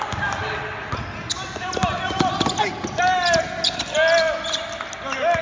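Basketball practice on a hardwood gym court: balls bouncing, with short squeals of sneakers on the floor a few times, under players' voices calling out.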